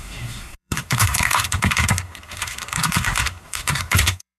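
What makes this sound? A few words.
clicking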